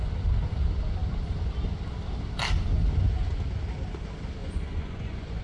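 Steady low rumble of wind on the microphone, with one short, sharp crack about two seconds in.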